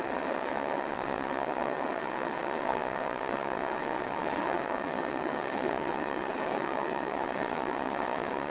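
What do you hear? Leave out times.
Train running along the line: steady wheel and running noise from the front of the train.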